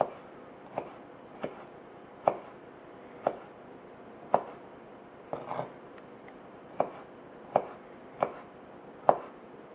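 Entrek USA Badger fixed-blade knife slicing pork sausage, the blade tapping sharply down on the cutting surface at the end of each slice, about once a second.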